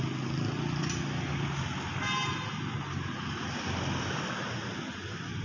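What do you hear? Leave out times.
City street traffic: cars and motorbikes driving past on a wet road, a steady hiss of tyres with engine hum underneath.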